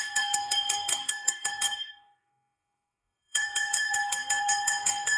Sound effects > Objects / House appliances
Glass - Toast
A glass hit by a dessert spoon. Is there another way to grab your guests' attention? * No background noise. * No reverb nor echo. * Clean sound, close range. Recorded with Iphone or Thomann micro t.bone SC 420.